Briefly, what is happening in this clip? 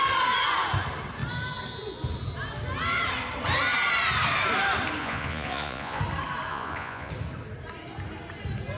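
Indoor volleyball rally: repeated thuds of the ball being served, hit and bouncing on the hardwood court, echoing in a large gym.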